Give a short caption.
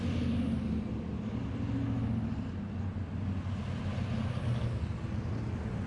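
Cars cruising slowly past on a busy street, several engines and exhausts rumbling at once.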